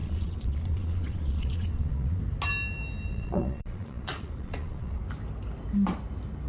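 Water poured into a metal pressure cooker full of rice and vegetables, then stirred with a metal spatula and ladle, with a few sharp metal clinks against the pot, one ringing about two and a half seconds in.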